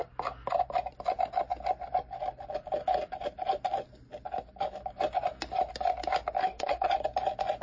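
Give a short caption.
Stir stick scraping rapidly around the inside of a plastic cup, pushing glitter-filled epoxy resin out into a silicone mould.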